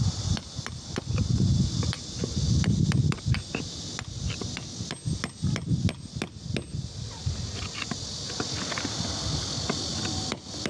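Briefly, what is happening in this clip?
A metal digging tool tapping and scraping into wet, stony soil in quick runs of sharp clicks, with a rougher crunch of earth now and then. Insects chirr steadily in the background.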